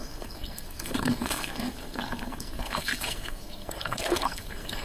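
Hands sloshing and splashing through shallow muddy water while groping in the mud for fish, in irregular small splashes, a little louder about a second in and again near four seconds.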